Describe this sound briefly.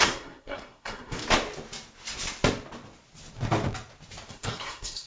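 Rummaging on a wooden dresser.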